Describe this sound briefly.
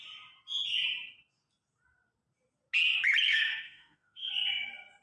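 Red-whiskered bulbul singing two short phrases of loud, sharp whistled notes.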